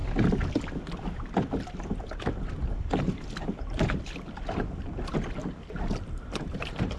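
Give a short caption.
Water splashing and lapping against a kayak's hull, in an irregular run of small splashes, with wind buffeting the microphone.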